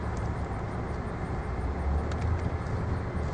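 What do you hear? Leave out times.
Heavy hi-rail utility truck's diesel engine idling steadily while the truck stands on the rails.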